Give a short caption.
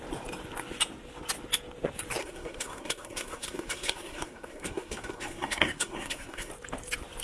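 Close-miked eating of spicy instant noodles: slurping and chewing, with chopsticks clicking and scraping on the plate, and a few louder mouth sounds spread through.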